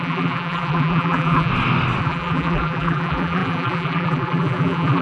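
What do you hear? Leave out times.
ATR 42-500 twin turboprop with Pratt & Whitney PW127 engines running steadily: a constant low propeller hum under an even engine hiss that neither rises nor falls.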